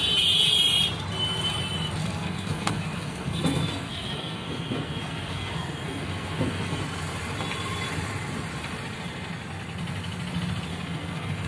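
Bus engine running and street traffic heard from inside a moving bus. A loud high-pitched horn sounds for about a second and a half at the start, with a shorter, fainter one about three and a half seconds in.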